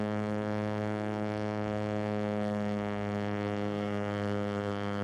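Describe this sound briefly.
Suzuki GSX-R150's single-cylinder four-stroke engine running flat out at high revs, near top speed, in one steady, unbroken note.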